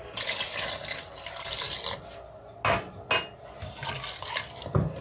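Warm water poured into a steel bowl of semolina for about two seconds, then two sharp knocks and the wet sound of a hand mixing the damp semolina into a batter, with another knock near the end.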